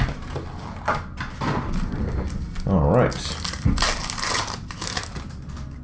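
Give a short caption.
Hockey card packs being torn open, their plastic-foil wrappers crinkling and ripping in scattered, irregular bursts, with cardboard and cards rustling in the hands.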